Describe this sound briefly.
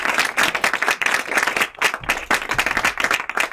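Audience applauding.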